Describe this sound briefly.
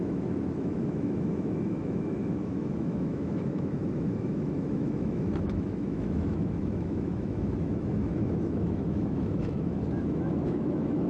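Jet airliner cabin noise during landing, heard beside the wing: a steady rush of engine and airflow.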